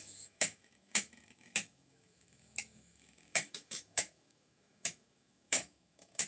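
Two Beyblade spinning tops clashing in a plastic stadium: about a dozen sharp clacks at irregular intervals, several in quick succession near the middle, as the tops knock into each other and the stadium wall.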